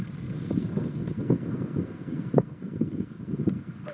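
A child's Redline Pitboss BMX bike rolling over rough concrete: a steady low rumble of the tyres, with scattered irregular ticks and knocks, the sharpest one a little past halfway. Wind buffets the microphone.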